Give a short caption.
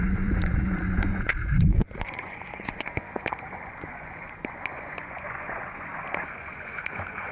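Water splashing and lapping right at a camera held at the sea's surface.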